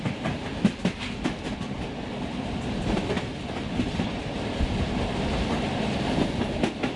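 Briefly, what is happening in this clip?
Passenger train running at speed, its coach wheels clattering irregularly over rail joints and points over a steady rushing rail noise.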